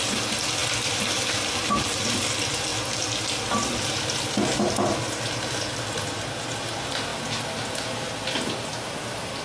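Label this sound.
frying food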